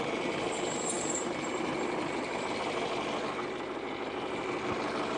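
John Deere 2355 tractor's engine running steadily at low speed while the tractor creeps slowly in reverse.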